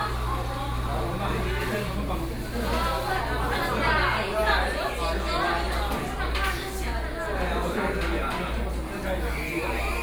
中山區康樂里, Taipei City - Inside the coffee shop
In the coffee shop
Please turn up the volume a little
Binaural recordings, Sony PCM D100 + Soundman OKM II